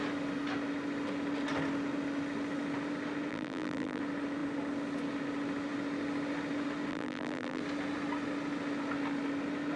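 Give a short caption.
JCB backhoe loader's diesel engine running steadily at high revs with an even whine.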